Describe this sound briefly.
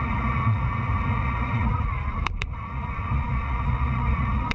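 Wind buffeting and road rumble on a moving bicycle's camera microphone, with a steady wavering whine and a handful of sharp clicks and knocks as the bike rides over the road surface.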